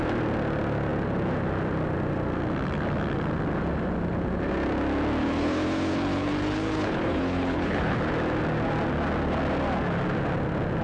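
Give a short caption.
Close, loud onboard sound of a 250 cc dirt bike engine under way, its pitch rising and falling again and again as the rider opens and rolls off the throttle.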